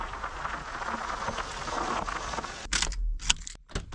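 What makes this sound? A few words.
car door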